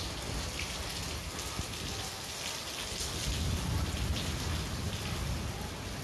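Heavy rain falling steadily on foliage and a paved courtyard, with a low rumble building in the second half.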